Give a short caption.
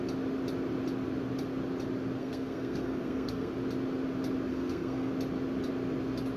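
Drilling rig floor machinery running steadily.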